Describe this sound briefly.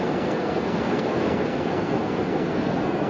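Car air-conditioning blower running steadily: an even, loud rush of air filling the cabin, with a few faint crinkles of a paper food wrapper.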